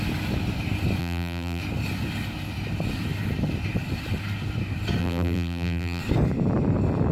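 Tractor engine running steadily under load, pulling a CLAAS Rollant 455 Uniwrap combined round baler-wrapper as it picks up and bales a swath of cut ryegrass, the baler's machinery running along with it. About six seconds in, the sound turns duller and rougher.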